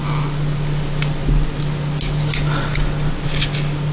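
Fingernails picking and scraping at the edge of a paper sticker on a small hard-plastic housing, giving faint, irregular little clicks and scratches.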